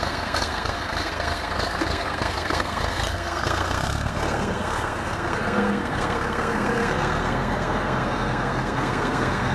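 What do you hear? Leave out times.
Ursus C-360 tractor's four-cylinder diesel engine running steadily as the tractor moves slowly with a hitched potato harvester.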